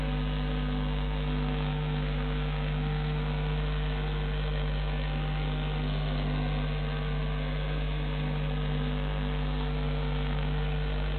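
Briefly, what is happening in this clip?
Steady electrical mains hum with hiss, unchanging throughout.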